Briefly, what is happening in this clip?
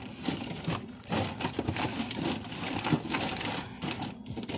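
Plastic bags of milk rustling and crinkling as they are shuffled and stacked by hand in a refrigerator drawer, with irregular bumps.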